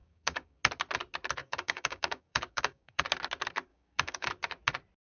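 Keyboard typing: quick bursts of sharp key clicks with short pauses between them, stopping abruptly about five seconds in.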